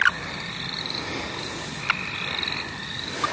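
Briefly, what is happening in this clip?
Spring night chorus of calling frogs and toads: many short repeated calls over a long, steady, high-pitched trill typical of American toads.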